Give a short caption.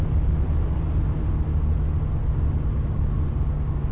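Mercedes-Benz 200 E W124's M102 inline four-cylinder engine running steadily at autobahn speed, heard from inside the cabin with tyre and wind noise.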